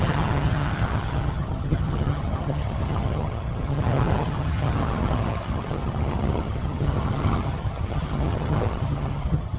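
Small waves washing onto a beach, the wash rising and falling every few seconds, with wind rumbling on the microphone.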